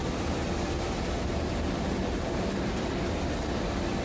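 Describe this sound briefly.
Scania KUB Euro V city bus heard from inside the passenger cabin while cruising at steady speed: a steady engine drone and road rumble.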